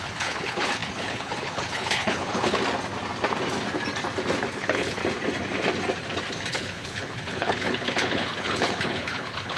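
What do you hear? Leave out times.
Horse-drawn road grader clattering and rattling over a dirt road, its steel frame, wheels and chains clanking as the blade scrapes the ground.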